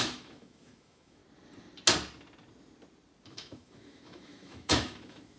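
Grey plastic fold-down shelves on a dishwasher's upper wire rack being flipped by hand, snapping into place with three sharp clacks a couple of seconds apart and a fainter click between the last two. The shelves are a little stiff to move.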